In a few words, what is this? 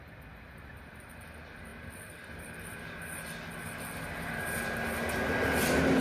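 freight train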